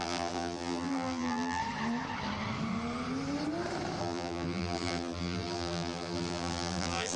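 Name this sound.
drift car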